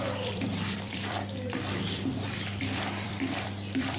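Spatula stirring and scraping besan (gram flour) as it roasts in ghee in an iron kadai, a soft scrape about every half second. A steady low hum runs underneath.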